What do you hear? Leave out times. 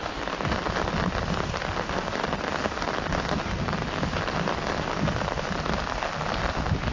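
Steady rain falling on an umbrella held overhead, with wind gusting across the microphone in an uneven low rumble.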